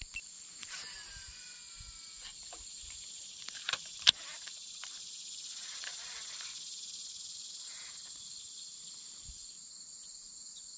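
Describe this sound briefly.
Steady high-pitched drone of insects.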